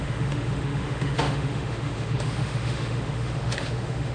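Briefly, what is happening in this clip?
Old Toyota 40 Series Landcruiser's engine running with a steady low drone on a steep, loose dirt track.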